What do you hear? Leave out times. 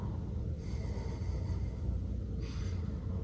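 A man breathing audibly through the nose, a few breaths, while holding a core-strength yoga pose, over a steady low hum in the room.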